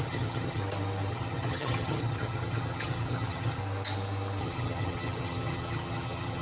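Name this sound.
espresso machine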